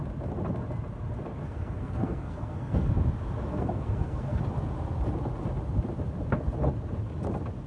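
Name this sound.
handling noise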